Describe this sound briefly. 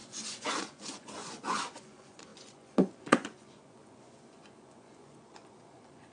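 Paintbrush scrubbing in the pans of a plastic watercolour paint tray: a run of about eight quick scratchy strokes.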